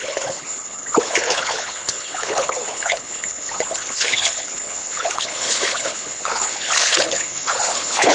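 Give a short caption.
Irregular splashing and sloshing of legs wading through knee-deep muddy floodwater, with plant stems brushing and a few sharp snaps or clicks.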